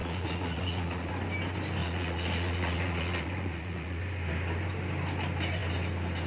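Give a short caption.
Komatsu D31PX crawler bulldozer working, its diesel engine running steadily under the clatter and squeal of its steel tracks.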